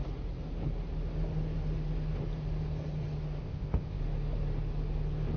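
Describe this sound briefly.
Small 1-ton delivery truck driving on a wet road, heard from inside the cab: a steady low drone of engine and road noise, with a few faint clicks.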